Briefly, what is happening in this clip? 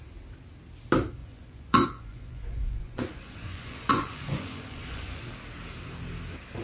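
Metal fish-bone tweezers clinking against a small glass bowl of water as pulled pin bones are knocked off them.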